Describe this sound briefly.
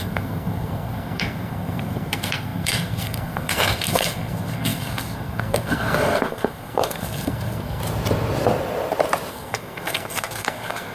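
Plastic, foil and paper ration wrappers crinkling and rustling as they are handled, with many irregular sharp crackles.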